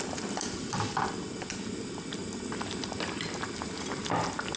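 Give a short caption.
Kimchi stew bubbling at a steady boil in a pot.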